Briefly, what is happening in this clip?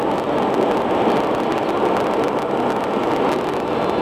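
Steady road and tyre noise with engine hum inside a car's cabin cruising at highway speed.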